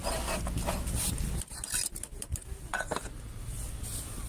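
Metal cutlery clinking against a small camping cook pot as its lid goes on: a quick run of about seven sharp clinks in the middle.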